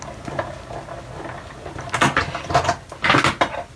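Hand-cranked Stamp and Cut and Emboss machine rolling an embossing folder and platform sandwich through its rollers. It is quiet at first, then in the second half comes a click and a few scraping, rubbing sounds.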